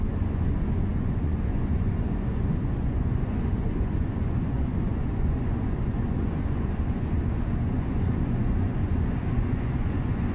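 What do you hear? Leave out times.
Intercity coach cruising on a highway, heard from inside the cabin: a steady deep rumble of engine and road noise that holds an even level throughout.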